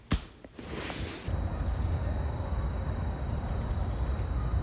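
A single click, then outdoor summer ambience: wind rumbling on the microphone, with insects making a steady high buzz and short high chirps about once a second.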